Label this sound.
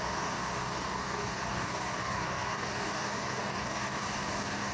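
truck engine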